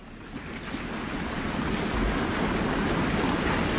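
Large audience applauding, swelling over the first couple of seconds and then holding steady.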